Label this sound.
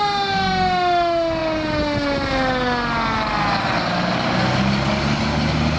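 fire truck siren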